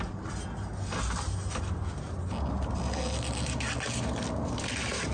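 Blue protective plastic film being peeled off a new exhaust muffler, crackling and tearing, busiest near the end. A single knock right at the start.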